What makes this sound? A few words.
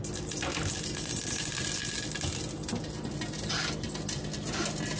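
toaster oven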